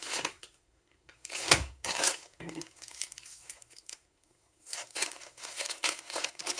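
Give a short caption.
Plastic shipping mailer crinkling and rustling as it is handled and cut open with scissors, in irregular bursts with a couple of short pauses.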